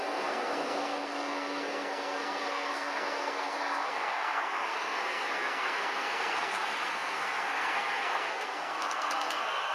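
Steady distant roar of jet engines and road traffic, with a low hum that fades out about three and a half seconds in.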